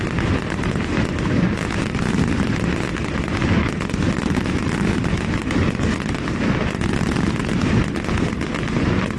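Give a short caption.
Fireworks display in a rapid, continuous barrage: aerial shells bursting with bangs and dense crackling, overlapping without pause.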